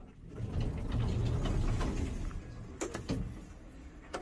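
Stainless-steel push buttons on a MidWestern lift's car operating panel clicking as they are pressed: a pair of sharp clicks about three seconds in and another pair near the end. A low rumble, the loudest sound, comes before the clicks.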